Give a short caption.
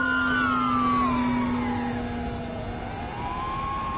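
Electric motors and propellers of small RC aircraft in flight, a 5-inch FPV quadcopter and an RC flying wing, whining with several pitches that glide up and down.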